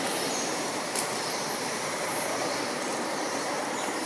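Steady outdoor background hiss among trees, with a few faint, brief high chirps and a soft click about a second in.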